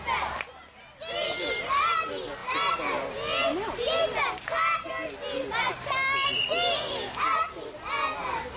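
Several children's high voices shouting and calling out at once, overlapping, with a brief lull about half a second in.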